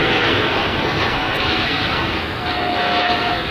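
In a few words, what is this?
jet engine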